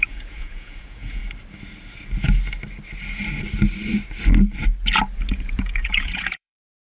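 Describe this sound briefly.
Stream water splashing and sloshing right at the microphone, mixed with knocks and bumps from the camera being handled at the water's surface.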